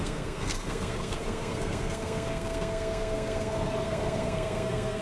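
Old Scania truck's diesel engine running under way, heard from inside the cab as a loud steady rumble with road noise, and a steady whine that comes in about half a second in and holds.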